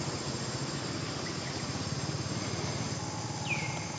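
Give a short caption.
Outdoor ambience of a steady high insect hum over low wind rumble.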